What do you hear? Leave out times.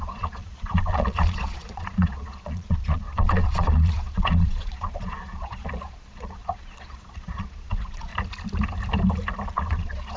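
Choppy water slapping and splashing against a kayak's hull as it moves across the bay, in irregular surges.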